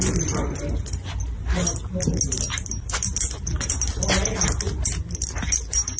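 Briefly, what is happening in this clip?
Soft rustling of a fleece blanket and small irregular clicks and jingles as a dog noses and tugs at it, its collar tag tapping.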